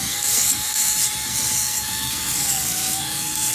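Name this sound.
hand tool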